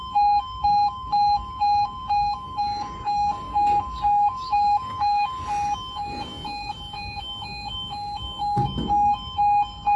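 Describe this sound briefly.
Level crossing barriers finishing their rise with a low motor hum that fades out.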